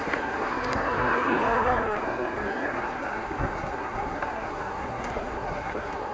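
Steady rush of wind and road noise from cycling, picked up by a chest-mounted action camera's microphone, swelling about a second in, with a few faint clicks.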